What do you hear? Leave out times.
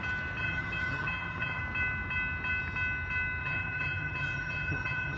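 Railroad grade-crossing warning bells ringing steadily over the low rumble of the approaching train.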